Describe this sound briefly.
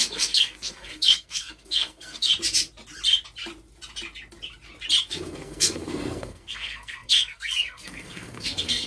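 Many caged pet birds, cockatiels and other small parrots, chirping together in a dense, continuous chatter of short high chirps.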